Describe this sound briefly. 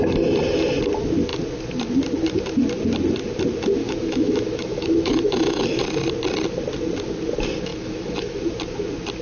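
Underwater sound recorded by a diver's camera.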